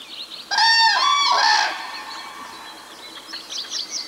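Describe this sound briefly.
Bird calls.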